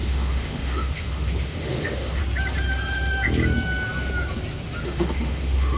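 A chicken calling faintly, one drawn-out call about two and a half seconds in, over a low steady hum.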